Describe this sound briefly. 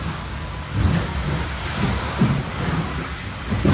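Electric 1/10-scale 2WD RC buggies racing on an indoor turf track: a shifting mix of motor and tyre noise that rises and falls as the cars pass, with a couple of sharp knocks from cars landing or hitting the track.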